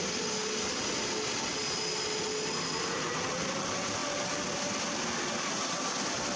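Electric train moving off along a station platform: a steady running rumble and wheel noise, with a motor whine that rises slightly in pitch about two and a half seconds in as it picks up speed.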